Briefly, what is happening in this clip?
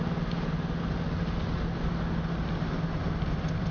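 Car engine and tyres on asphalt heard from inside the moving car's cabin: a steady hum and rumble that holds an even level.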